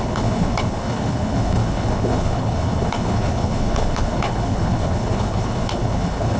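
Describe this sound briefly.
Keys of an i8 mini wireless keyboard clicking faintly as the Fn and F2 keys are pressed over and over to cycle the backlight colours.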